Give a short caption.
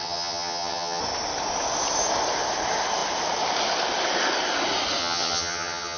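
Radio-controlled F-15 model jet's electric ducted fans running.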